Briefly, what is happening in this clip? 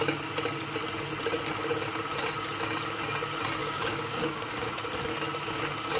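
Electric stand mixer running steadily, its flat beater creaming butter and powdered sugar in a steel bowl to a light, fluffy cream.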